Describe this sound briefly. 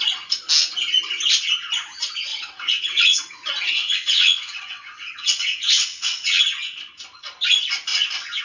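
A small flock of pet budgerigars chattering and chirping nonstop, with many sharp, high calls over the continuous warble.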